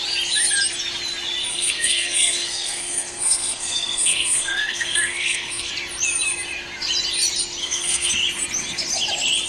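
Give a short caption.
Many birds chirping and calling at once, a dense chorus of short chirps and quick sweeping notes, over a steady low hum.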